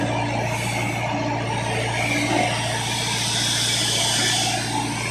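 Tata Hitachi EX70 excavator's diesel engine running steadily while the boom and bucket swing.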